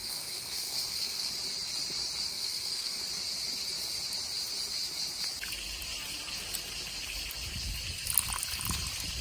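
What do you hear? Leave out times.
Steady high-pitched insect chorus of crickets or cicadas, jumping abruptly in level a few times.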